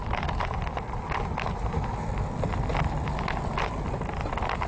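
Bicycle being ridden, heard from the handlebars: a steady low rumble with irregular clicks and rattles, the loudest about three and a half seconds in.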